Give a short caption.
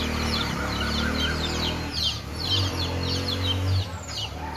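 Chickens clucking, over a dense, continuous run of quick high chirps.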